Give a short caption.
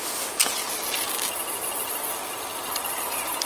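Crickets chirping in a steady high-pitched chorus at dusk.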